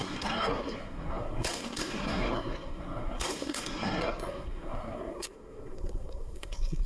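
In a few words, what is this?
rifle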